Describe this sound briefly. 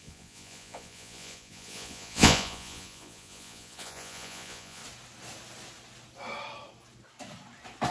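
Objects being handled and set down.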